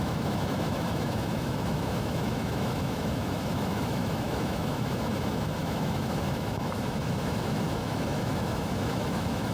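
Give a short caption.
Waterfall in heavy white-water flow, pouring over rock ledges: a steady, unchanging rush of falling water.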